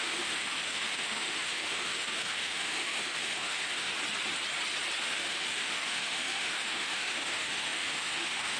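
Waterfall: a steady, even rush of falling water, with no change or break.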